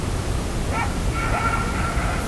SMIP RANCH, D.R.A.P., San Mateo County, CA, USA - Coyotes at Night
Coyotes at night